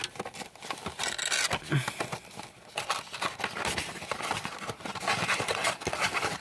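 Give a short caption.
Cardboard toy box being opened and its clear plastic blister tray slid out.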